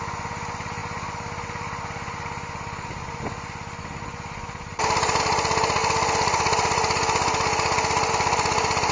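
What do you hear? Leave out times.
Small engine of a self-made garden tractor running steadily under load as it works the soil. It fades gradually as the tractor pulls away.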